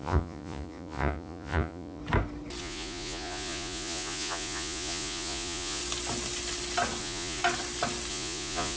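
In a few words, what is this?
knife chopping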